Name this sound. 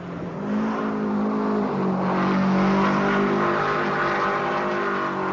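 race car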